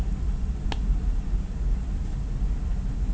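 Steady low hum of background noise with three faint, sharp clicks spread through it: fingertip taps on the iPad's glass screen.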